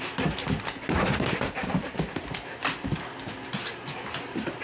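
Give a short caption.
Irregular clicking and tapping of a Belgian Malinois's claws and paws on a hard laminate floor as the dog moves about.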